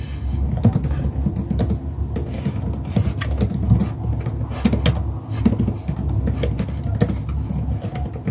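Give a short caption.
Typing on a compact white computer keyboard: a steady, irregular run of light key clicks as she types out an article.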